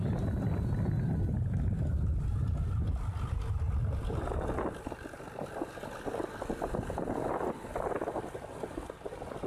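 Wind buffeting the microphone of a vehicle driving along a road, with the vehicle's running and road noise under it. The heavy low rumble eases about halfway through, leaving lighter, uneven gusts.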